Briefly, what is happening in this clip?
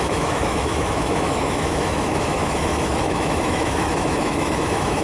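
A train of ICF passenger coaches and a parcel van running past at speed: a steady rumble with the clatter of wheels on the rails.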